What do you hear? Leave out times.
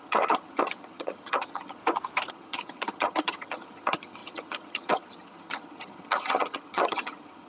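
A long-handled spoon clicking and scraping in a foil freeze-dried meal pouch as stew is scooped out and eaten, with crinkling of the pouch.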